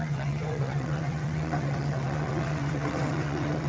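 Four-wheel-drive vehicle's engine running at a steady low idle, with no revving, while the vehicle sits halted partway up a steep dirt hill climb.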